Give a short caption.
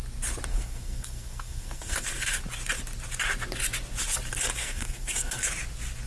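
Pages of a small paperback guidebook being leafed through by hand: a string of quick, soft paper flicks and rustles as the pages are turned in search of an entry.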